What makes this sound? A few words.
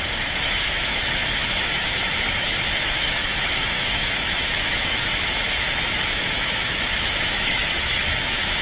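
stream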